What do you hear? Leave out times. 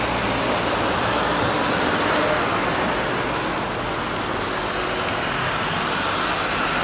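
Boeing 737-800 jet engines on final approach and landing: a steady jet noise that swells and eases as the airliner passes, with a faint whine.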